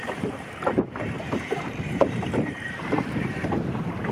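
Wind buffeting the microphone and choppy water slapping against a small boat's hull at anchor, in irregular gusts and knocks.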